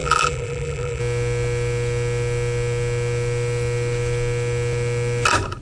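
Two sharp clicks, then a steady electrical hum with a faint high whine over it. The hum ends with another click about five seconds in.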